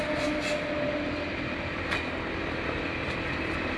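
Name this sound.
train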